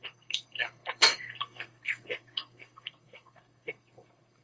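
A person chewing a mouthful of crunchy taco salad with tortilla chips, in irregular crunches that are loudest about a second in and thin out near the end.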